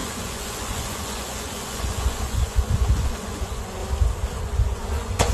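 Package of honeybees buzzing as they are shaken and dumped out of their box into a hive, over a low, uneven rumble. A couple of sharp knocks near the end.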